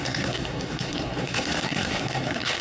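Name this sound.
candy wrapper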